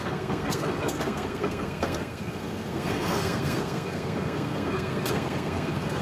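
Hitachi ZX350LC-3 excavator travelling on its steel tracks: the track links rattle and clank steadily over its Isuzu diesel engine running, with a few sharper clanks and a thin steady whine.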